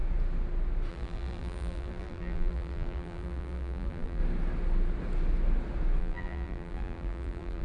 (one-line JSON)
{"title": "Chihshang Station, Chihshang Township - In the station lobby", "date": "2014-09-07 13:39:00", "description": "In the station lobby", "latitude": "23.13", "longitude": "121.22", "altitude": "271", "timezone": "Asia/Taipei"}